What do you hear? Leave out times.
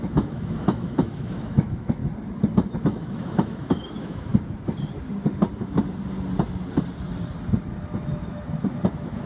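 High Speed Train with Class 43 diesel power cars running along the platform. Its coach wheels clatter over the rail joints in a long run of sharp clicks.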